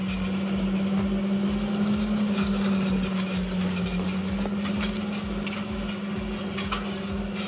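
John Deere 8430 tractor's 9.0-litre six-cylinder turbo diesel running steadily at full throttle under heavy draft load, pulling a subsoil ripper through the ground. Scattered sharp ticks sound over the engine.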